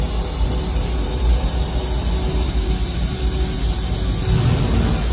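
Steady hiss over a low hum, with a faint steady tone, from machinery running while the plasma torch is not cutting.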